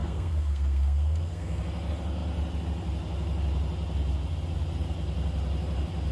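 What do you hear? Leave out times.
Off-road vehicle engine running at low speed as a rock-crawling recovery rig tows a disabled Jeep Wrangler up bare rock.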